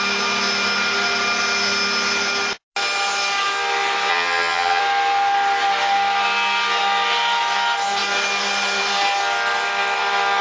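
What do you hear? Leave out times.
Multi-spindle 4-axis CNC wood router carving wooden statues: several spindle motors whine steadily over the rasp of the cutters in wood.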